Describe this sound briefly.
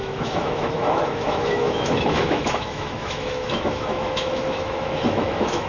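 Interior running sound of a Shin-Keisei N800-series train with a Toyo IGBT VVVF inverter: the traction motors' whine rises slowly and steadily in pitch as the train accelerates away from a station.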